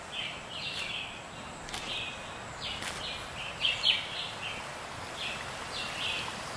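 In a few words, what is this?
birds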